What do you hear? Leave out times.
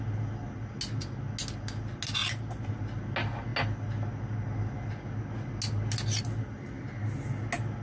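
Kitchen utensils clicking and clattering against dishes in scattered sharp knocks.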